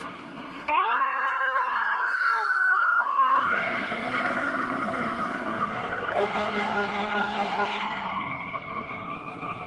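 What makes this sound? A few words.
fire engine siren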